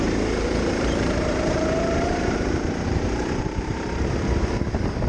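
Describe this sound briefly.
Go-kart motor whining while driven, its pitch rising and falling again and again as the kart speeds up on the straights and slows into the corners, over a steady rush of wind on the microphone.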